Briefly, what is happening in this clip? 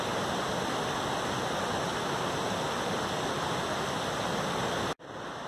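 A waterfall in high flow, water pouring down a rock face.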